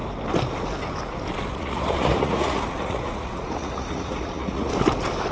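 Sea waves washing and splashing against a concrete pier in a steady wash that swells for a moment about two seconds in.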